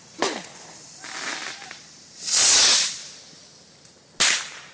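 Consumer fireworks going off: a sharp bang about half a second in, a very loud half-second blast near three seconds, and another sharp bang at about four and a half seconds, with a stretch of hiss between them.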